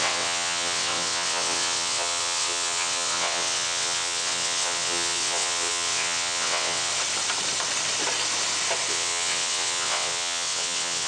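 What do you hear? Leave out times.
Hose clamp assembly machine running: its vibratory bowl feeders rattle heaps of small metal clamp parts in a steady, dense hiss. Scattered clicks and knocks come from the assembly stations.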